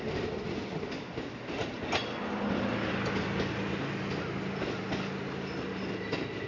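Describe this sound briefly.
Electric multiple-unit train passing close by.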